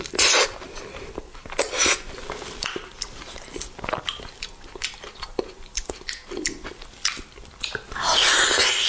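Close-miked mouth sounds of eating soft durian flesh: biting and chewing with many quick wet clicks, and a louder noise lasting about a second near the end.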